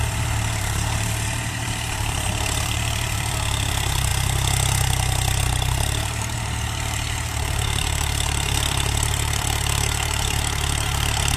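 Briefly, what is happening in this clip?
New Holland tractor's diesel engine running steadily under load while it drives a PTO rotavator through the soil.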